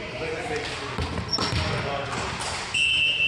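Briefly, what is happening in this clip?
Indoor volleyball rallies echoing in a gymnasium: repeated sharp smacks of the ball off players' hands and forearms, with players' shouts and calls between the hits.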